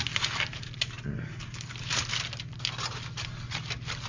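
Aluminium foil crinkling and rustling in irregular crackles as a spatula scrapes under baked fish on a foil-lined pan, over a steady low hum.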